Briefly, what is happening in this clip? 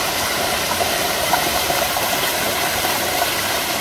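Shallow mountain stream running over rocks, a steady rush and trickle of water.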